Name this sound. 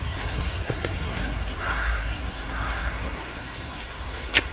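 woodland ambience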